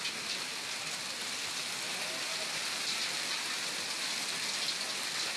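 Heavy rain mixed with hail pouring down on pavement: a dense, steady hiss with many small ticks of drops and hailstones striking.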